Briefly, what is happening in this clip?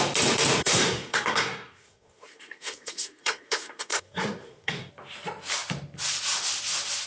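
Wooden strips sliding, rubbing and knocking against the metal top of a table saw as they are handled. Blue painter's tape is pulled off its roll and laid along a strip.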